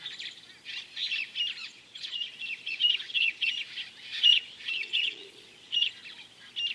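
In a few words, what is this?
bird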